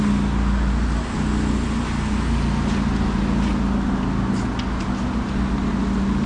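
Street traffic: a motor vehicle's engine running steadily close by, a low, even hum, with faint light ticks over it.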